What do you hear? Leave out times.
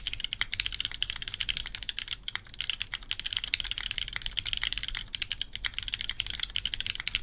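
Fast, continuous typing on a Thebloodyez 70o mechanical keyboard: Cherry MX Black linear switches, lightly lubed, in a full aluminium plate, under GMK Hydro keycaps. It is a steady, unbroken stream of keystrokes.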